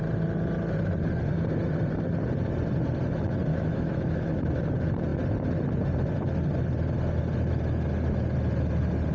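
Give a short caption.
Motorcycle engine running steadily under way.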